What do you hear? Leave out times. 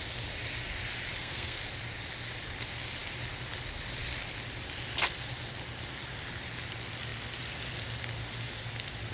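Steak sizzling on the grate of a charcoal grill: a steady hiss with occasional sharp crackling pops.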